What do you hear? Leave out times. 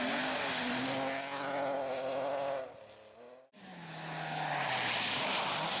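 Rally cars, among them a BMW 3 Series Compact and a Ford Fiesta, driven flat out on a gravel and mud stage. Engines rev high, the pitch climbing and dropping with each gear change and lift. Four abrupt cuts splice one pass onto the next.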